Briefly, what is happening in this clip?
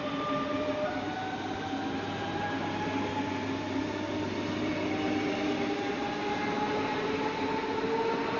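DB Class 425/426 electric multiple unit accelerating away.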